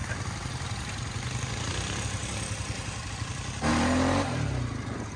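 ATV engines running with a steady low rumble. About three and a half seconds in, a quad's engine close by comes in louder, revving up and down as it climbs a slope.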